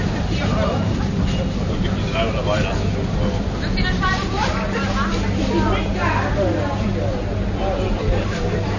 mettmann, markt
wochenmarkt morgens im frühjahr 07, gang um die kirche vorbei an diversen ständen
project: : resonanzen - neanderland - social ambiences/ listen to the people - in & outdoor nearfield recordings
marktplatz an der kirche, 19 April 2008